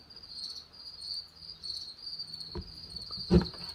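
A cricket chirping in a steady, pulsing high trill, with two light knocks near the end as chainsaw crankcase parts are handled on the bench.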